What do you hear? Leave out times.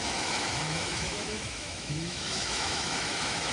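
Small surf breaking and washing up a beach of coarse sand and fine pebbles.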